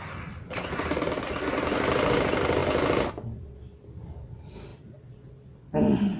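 Domestic sewing machine running fast for about two and a half seconds, stitching through the fabric with a rapid even ticking, then stopping. A short, louder sound follows near the end.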